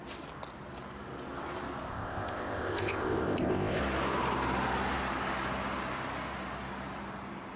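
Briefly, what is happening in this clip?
Cars passing on the street.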